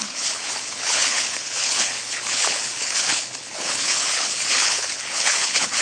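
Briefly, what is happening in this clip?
Several people's footsteps crunching and rustling through dry fallen leaves while walking, as an uneven crackling shuffle.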